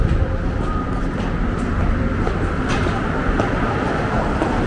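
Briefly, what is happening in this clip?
City street traffic.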